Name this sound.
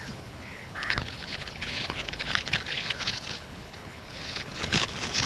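leaves rustling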